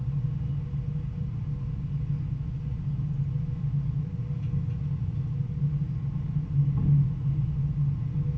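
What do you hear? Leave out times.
Stadler GTW diesel-electric multiple unit running along the line: a steady low rumble of engine and wheels on the rails, with a faint steady whine above it.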